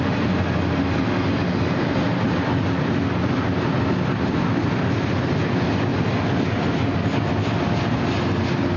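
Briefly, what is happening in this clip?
Double-stack intermodal freight cars rolling past close by: a loud, steady rumble of steel wheels on the rails that runs unbroken.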